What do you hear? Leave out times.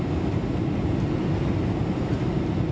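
Cabin noise inside a Boeing 747-400 on its landing roll: a steady, loud, low rumble of the engines and the runway.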